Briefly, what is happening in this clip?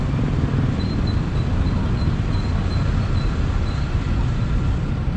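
Steady road traffic.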